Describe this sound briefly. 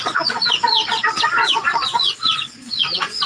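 Backyard chickens clucking continuously.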